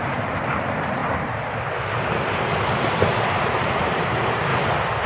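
Steady rushing of a creek's running water, with a couple of faint clicks.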